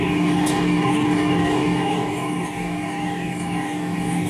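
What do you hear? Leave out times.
Steady electric hum of an open refrigerated meat display case.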